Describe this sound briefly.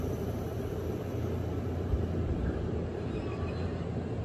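Nankai 7100-series electric commuter train starting to pull out of a station: a steady low hum of its motors and running gear over a constant wash of noise.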